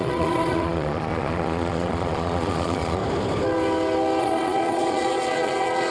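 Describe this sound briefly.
Union Pacific GE diesel locomotive's air horn sounding a short blast.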